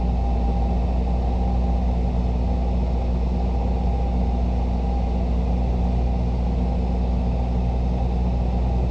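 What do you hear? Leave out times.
Steady cockpit drone of a Bombardier Dash 8-100 in flight: its twin turboprop engines and propellers running evenly. It is a stack of low hums with a faint higher whine above them.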